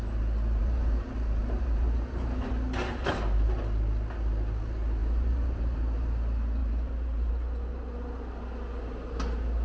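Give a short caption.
Hyundai R170W wheel excavator's diesel engine running steadily while the machine digs and loads, with scattered knocks and clatters of the bucket working rocky soil.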